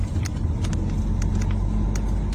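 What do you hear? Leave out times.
Steady low rumble of a car's engine and road noise heard from inside the cabin, with scattered small clicks and rattles.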